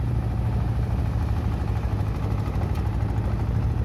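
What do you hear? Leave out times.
Engine-driven paddy thresher running steadily under load as rice is fed through it: a loud, even, low machine hum of engine and threshing drum with no change in speed.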